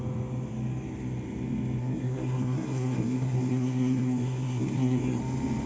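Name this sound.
outboard motor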